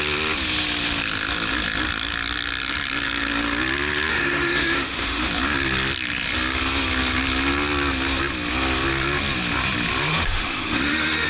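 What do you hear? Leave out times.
Yamaha YFZ450 quad's single-cylinder four-stroke engine under race throttle, revving up and falling back again and again through gear changes and corners, heard over wind noise on the helmet-mounted microphone.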